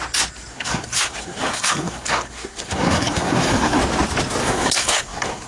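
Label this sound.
knocking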